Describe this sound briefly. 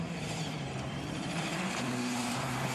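Rally car engine revving hard as it comes closer on a gravel stage, growing louder, with a gritty hiss of gravel thrown up by the tyres.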